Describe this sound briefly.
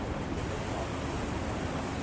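Steady rushing of water churned up in the wake of a river sightseeing boat under way, with a faint steady hum underneath.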